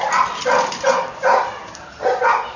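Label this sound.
dog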